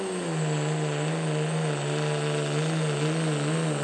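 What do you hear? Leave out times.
Work-stock turbocharged diesel pickup truck pulling the sled at full throttle.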